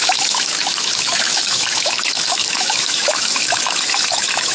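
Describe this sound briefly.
Garden bird-bath fountain running: a steady stream of water spouting from a cherub figure's jug and splashing into the basin below.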